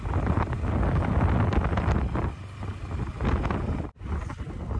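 Wind buffeting the microphone while riding a sport motorcycle, with the engine and road rumble running underneath. The sound cuts out for a moment a little after four seconds in.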